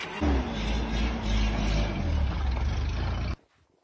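A vehicle engine starting and then running fast, its pitch dropping and settling within the first second; the sound cuts off abruptly about three and a half seconds in.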